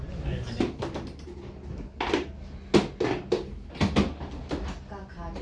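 Indistinct voices in a small room, with a run of sharp knocks and clicks in the second half.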